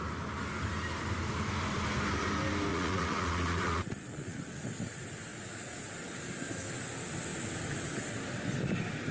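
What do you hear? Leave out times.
Outdoor city ambience from a handheld camera, changing abruptly at each edit.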